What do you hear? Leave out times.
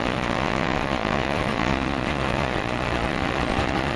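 Interior sound of a Scania L113CRL single-decker bus on the move: its rear-mounted 11-litre six-cylinder diesel engine running under way over a steady rush of road and tyre noise, the engine note stepping in pitch several times as the bus goes through its gears.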